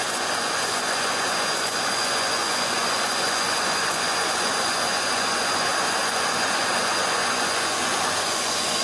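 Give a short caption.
Vacuum cleaner running steadily through a bare hose nozzle.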